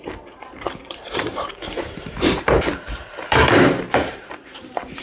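Close-miked eating at a table: mouth sounds of chewing, plus fingers handling food on plates and lettuce leaves, with one louder burst of handling noise about three and a half seconds in.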